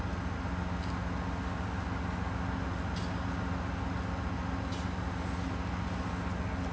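Diesel locomotive of a standing passenger train idling: a steady low engine hum that holds the same pitch throughout, with a few faint ticks.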